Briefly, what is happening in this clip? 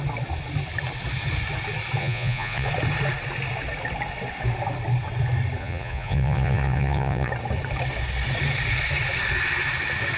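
Scuba diver breathing on a regulator, heard underwater through a GoPro dive housing.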